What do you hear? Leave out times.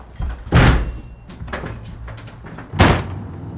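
Doors banging and rattling as a security screen door is worked open.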